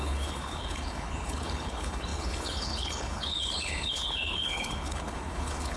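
Footsteps on a dirt forest path over a steady low rumble on the microphone. About two and a half seconds in, a songbird sings a short phrase of clear whistled notes at several pitches.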